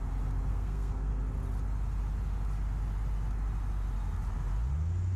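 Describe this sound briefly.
2009 Lexus IS F's naturally aspirated 5-litre V8 running at a steady low idle.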